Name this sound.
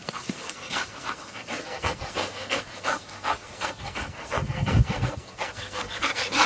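dog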